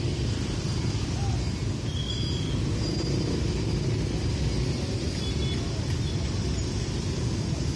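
Scooter and motorcycle engines running in slow, congested motorbike traffic: a steady low rumble, with a few short, high-pitched tones now and then.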